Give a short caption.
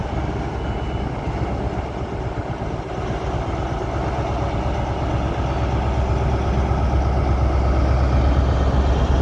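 Class 43 HST power car 43004 departing under power, its MTU V16 diesel engine growing steadily louder as it passes close.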